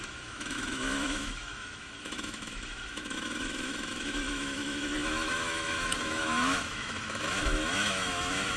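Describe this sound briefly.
Dirt bike engine revving up and down over and over as it is ridden through the gears around a motocross track.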